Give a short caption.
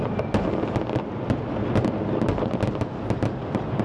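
Fireworks display: a continuous barrage of aerial shells bursting, with a steady rumble of booms and dense, rapid sharp reports and crackles.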